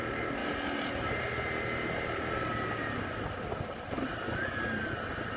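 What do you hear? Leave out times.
A vehicle drives steadily along a gravel road, heard from inside: engine running, tyre and road noise, and a whine that rises and falls a little with speed.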